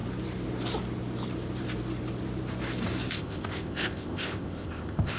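Kitten scratching and shuffling in granular cat litter in a plastic litter box: scattered short, scratchy rustles at irregular intervals, over a steady low hum.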